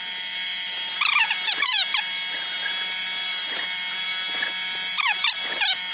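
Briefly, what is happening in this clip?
A milling machine's spindle runs steadily with a constant whine while a half-inch end mill cuts a flat on a steel drill-rod connecting rod.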